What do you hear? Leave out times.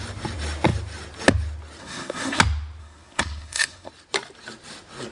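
Firewood being chopped into kindling on a wooden stump.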